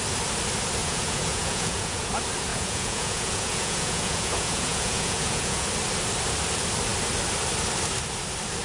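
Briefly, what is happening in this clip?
Brooks Falls, a low river waterfall, pouring steadily: a dense, even rush of whitewater.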